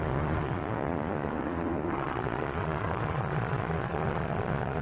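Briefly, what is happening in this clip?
Class 37 diesel locomotive with its English Electric V12 engine accelerating hard, its turbocharger whistle rising and falling over the throb of the engine.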